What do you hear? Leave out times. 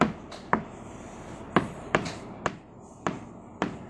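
Chalk tapping and clicking against a blackboard while a formula is written.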